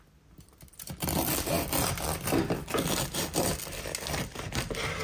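A knife cutting down through the crisp, seed-topped crust and crumb of a gluten-free buckwheat and quinoa loaf: irregular crackling and scraping that begins about half a second in.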